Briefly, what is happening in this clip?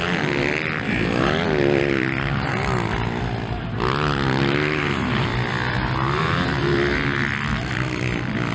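Motocross dirt bike engines running hard, their pitch rising and falling over and over as the riders open and close the throttle and shift through the gears.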